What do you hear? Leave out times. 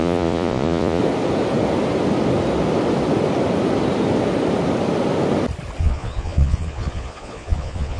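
Fast-flowing river running over rapids, a steady, even rushing.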